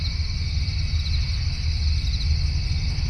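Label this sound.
cricket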